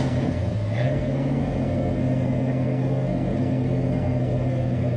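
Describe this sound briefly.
1965 Ford Fairlane's 289 V8 cold-starting: a click.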